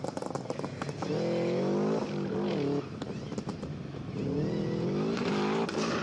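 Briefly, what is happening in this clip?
Subaru Impreza's flat-four boxer engine driven hard, its pitch climbing under acceleration and dropping off on each lift or gear change, over and over as the car is thrown through a twisty course.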